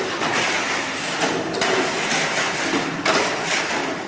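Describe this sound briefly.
Tamiya Mini 4WD car on a Super 2 chassis running laps on a plastic track: a steady motor-and-gear whir with its tyres and rollers rattling along the track walls, broken by frequent knocks.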